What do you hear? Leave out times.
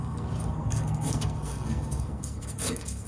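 Rag wiping and scrubbing the underside of a bus frame rail by hand.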